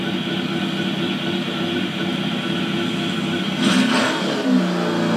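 A vehicle engine running steadily, with a brief whoosh about four seconds in.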